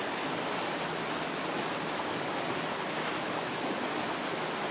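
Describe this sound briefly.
Whitewater rapids rushing.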